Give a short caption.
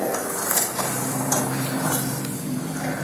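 A steady low hum in a small room.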